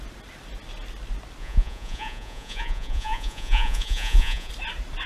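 A dog giving short, high calls in quick succession, several a second, starting about one and a half seconds in. A few dull knocks come through as well, the loudest about halfway through.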